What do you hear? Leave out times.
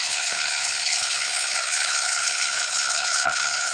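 Electric gear motor of a homemade model tractor whining steadily as it drags a small disc harrow through sand.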